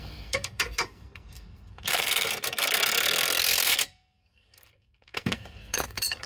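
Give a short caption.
Impact wrench running in three bursts, tightening the bolts of a Jeep Grand Cherokee WJ's new front lower control arm.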